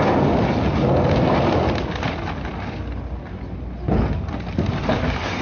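Reflective foil roof underlay sheet rustling and crackling as it is pulled up and bundled, loudest in the first two seconds. About four seconds in there is a single thump, with a few lighter knocks after it, from steps on the corrugated metal roof sheeting.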